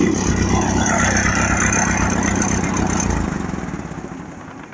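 Ford tractor's engine idling with its exhaust removed, a steady low rumble that dies away after about three and a half seconds as it is shut off.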